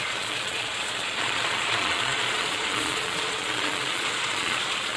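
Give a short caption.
Marinated chicken pieces frying in butter and oil in a nonstick pan, sizzling steadily as the yogurt marinade and the chicken's own juices cook off on medium flame.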